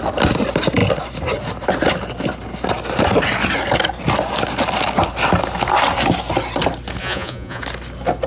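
Cardboard trading-card retail box being opened and its stack of plastic-wrapped card packs pulled out and set down: continuous crinkling and rustling with many small clicks and taps.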